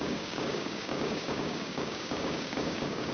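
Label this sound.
fireworks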